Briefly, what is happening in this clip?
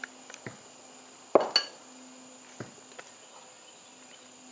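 Metal spatula scraping and clinking against a cast iron Dutch oven and ceramic plates as food is scooped out and served: a scatter of sharp clinks.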